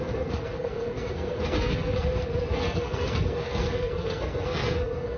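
High winds buffeting a polyethylene-covered high tunnel: a constant low rumble with irregular sharp snaps and thumps as the plastic film and frame take the gusts, over a steady hum.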